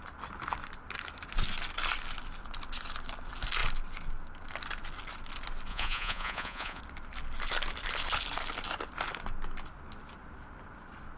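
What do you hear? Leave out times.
Foil wrapper of a 2013 Bowman Jumbo baseball card pack crinkling and tearing as it is opened, in repeated bursts of rustling.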